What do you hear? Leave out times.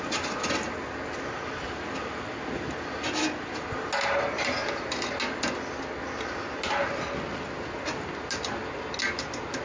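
Scattered light clicks, knocks and short scrapes of a plastic fan blade being fitted onto a wall-mounted fan's motor shaft and secured at its hub with a screwdriver.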